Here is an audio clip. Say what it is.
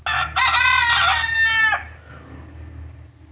Sound effects > Animals
Fowl - Chicken, Rooster Crow
A rooster crowing. Recorded with an LG Stylus 2022. Can be used for morning scenes (this was recorded in the afternoon btw).
cock, barnyard, poultry, chicken, rooster, fowl, crow, wake-up, farm, morning, dawn, bird, wake